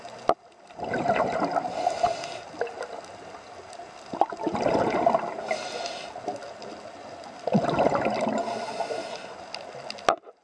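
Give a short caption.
Scuba regulator breathing underwater.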